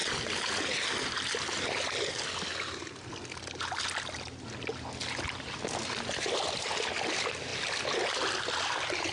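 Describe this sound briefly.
Shallow marsh water splashing and sloshing as a hand-held scoop is swept through it to catch small fish.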